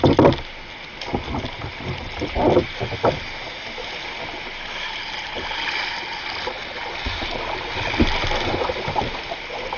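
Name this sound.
boat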